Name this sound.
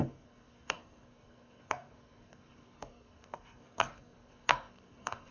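slime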